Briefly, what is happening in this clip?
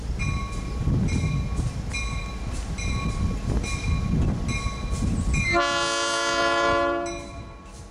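Union Pacific diesel locomotive sounding its multi-chime horn for a grade crossing, three blasts with the last the longest, over a crossing signal bell ringing steadily.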